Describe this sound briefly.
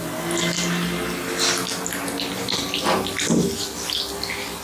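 Hands massaging a bare back slick with passion fruit pulp: faint, scattered wet squishing with small clicks.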